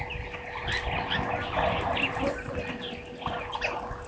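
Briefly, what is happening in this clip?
Wild birds chirping and calling in a busy chorus of many short, quick notes, with a steady hum underneath.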